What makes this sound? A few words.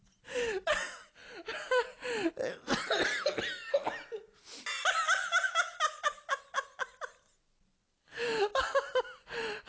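laughter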